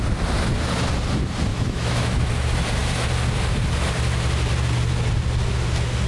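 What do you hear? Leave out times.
Wind buffeting the microphone over the steady rush of a square-rigged sailing ship's bow wave breaking through the sea, with a heavy low rumble.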